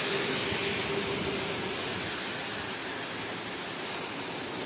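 Heavy rain falling on a wet street and parked cars: a steady hiss that eases slightly in level.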